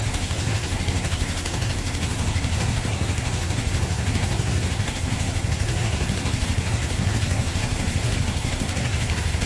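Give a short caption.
Band sawmill running and sawing lengthwise through a log: a steady, loud mechanical drone with a hiss of cutting.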